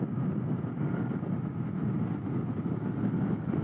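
Royal Enfield Continental GT 650's parallel-twin engine running steadily at cruising speed, mixed with wind rushing over the camera microphone.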